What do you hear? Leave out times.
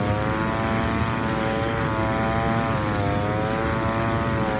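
Brush cutter engine running at high revs, its pitch wavering and dipping sharply a few times as the blade takes load in the grass, with scattered light ticks.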